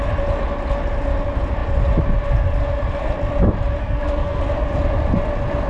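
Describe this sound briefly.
Wind buffeting the microphone over the rolling noise of a 29er mountain bike riding on a paved cycle path.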